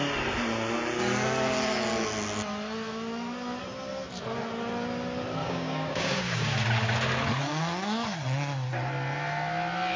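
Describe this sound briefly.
Rally car engine revving hard, its pitch climbing and dropping again and again as it accelerates, changes gear and brakes, with tyre squeal through the corners.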